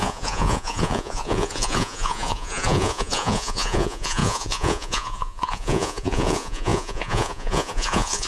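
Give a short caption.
Close-miked crunching and chewing of frozen ice bars.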